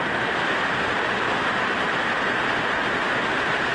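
Heavy rain falling, a steady loud rush of water that stays even throughout.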